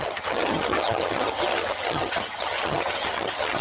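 Birds calling in short scattered notes, with small clicks, over a steady high hiss.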